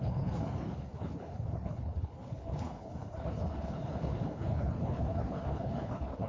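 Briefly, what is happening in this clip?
A vehicle driving along a road, with steady engine and road rumble that swells and dips.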